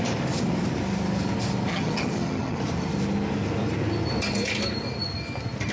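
Steel ladle scooping chickpea curry in a large steel pot, with scattered clinks and knocks of metal over a steady background din.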